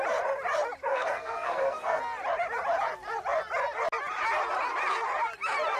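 Hunting dogs yelping and whining excitedly in a continuous chorus of overlapping high cries.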